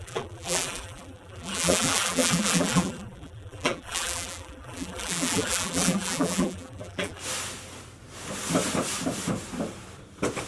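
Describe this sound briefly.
A shovel scraping and scooping through damp sand in repeated strokes.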